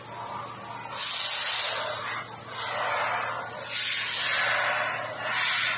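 Fiber laser cutting head cutting sheet metal: the hiss of the assist gas at the nozzle comes in a series of loud bursts, each about a second long, switching on and off as each shape is cut. A faint steady machine hum runs underneath.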